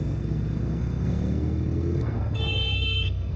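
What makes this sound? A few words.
motorcycle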